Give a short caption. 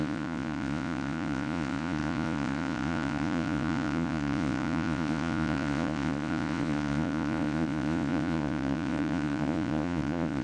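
Fishing boat's motor running steadily under way, a steady hum with a higher whine above it, with wind buffeting the microphone.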